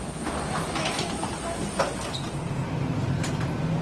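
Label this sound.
aircraft cabin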